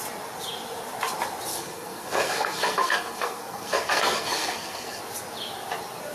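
Wooden katana's purpleheart blade sliding out of its wooden scabbard and back in, with two short spells of wood rubbing and clicking a second or so apart, near the middle.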